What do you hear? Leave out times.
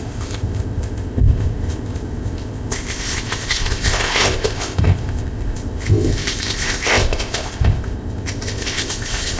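Topps Chrome trading-card pack wrappers crinkling and tearing open, mixed with the rustle and flick of cards handled between fingers. The sound comes as a run of short bursts.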